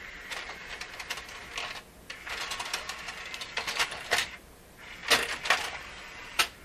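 Sony HCD-CP300's three-disc CD changer mechanism running, with a rattling whir and a series of sharp clicks as discs are loaded.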